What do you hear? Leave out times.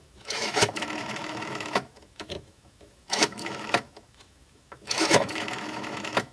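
Rotary telephone dial being turned and released again and again: each release whirs back with a clicking sound while it sends one digit, about nine digits in all.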